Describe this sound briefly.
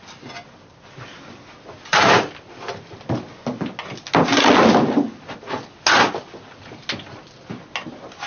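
Hand digging in hard, stony soil.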